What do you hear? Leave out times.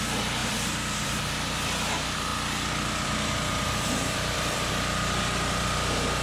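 Gas-engine pressure washer running steadily, its water jet hissing against the tyres and underbody of a side-by-side. The engine note and the spray hiss stay even throughout.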